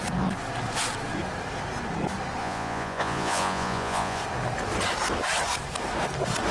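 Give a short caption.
A large knife chopping and shaving the green husk of a young coconut on a wooden chopping block.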